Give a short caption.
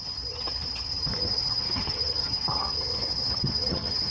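An insect shrilling.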